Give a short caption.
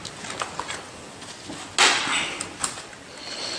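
Plastic parts of an HP Pavilion laptop's case being handled and pressed into place: irregular sharp clicks, snaps and taps, with a few louder snaps spread through and softer handling noise between.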